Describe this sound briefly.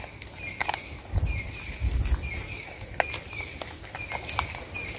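Vervet monkeys feeding on dried corn kernels: faint, scattered sharp clicks and crunches of kernels being picked up and chewed close to the microphone.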